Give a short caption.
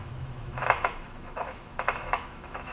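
RCA 262 tube radio's loudspeaker while the tuning dial is turned: scattered crackles and clicks of static.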